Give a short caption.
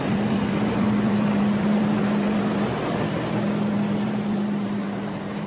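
BMPT-72 'Terminator 2' tracked armoured vehicle driving past, its diesel engine running with a steady low hum over a wash of mechanical noise.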